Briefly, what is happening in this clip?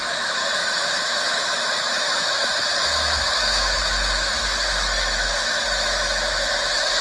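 Steady hiss of road traffic with a low engine rumble from passing pickup trucks.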